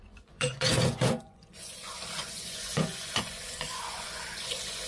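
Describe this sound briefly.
Household handling sounds: a few sharp knocks of objects being set down.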